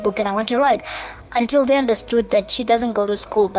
Makokoba, Bulawayo, Zimbabwe - Soneni Gwizi talking life…
And here’s the beginning of the interview with Soneni, the beginning of her story….
27 October 2012